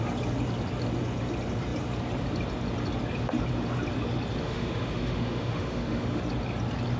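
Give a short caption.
Aquarium filter water trickling and pouring steadily over a low, steady hum.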